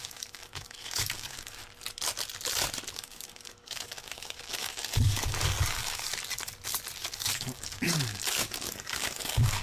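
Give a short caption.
Foil and plastic wrappers of trading-card packs being torn open and crumpled.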